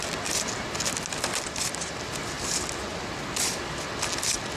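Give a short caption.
Australian raven pecking and tugging at a clear plastic lunch box on stone paving: irregular clicks and plastic crackles over a steady outdoor background noise.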